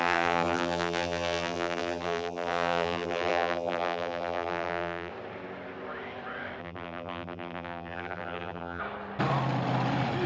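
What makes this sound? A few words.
race car engine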